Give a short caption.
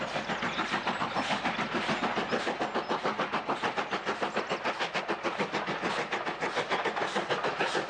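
Steam locomotive hauling a passenger train past, its exhaust chuffing in a fast, even rhythm.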